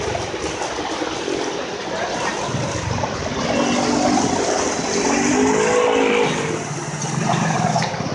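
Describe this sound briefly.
Water gushing from a leaking water main, with motor vehicles passing through the flooded road.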